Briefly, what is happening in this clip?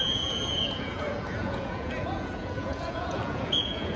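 Indistinct voices of a crowd echoing in a gymnasium.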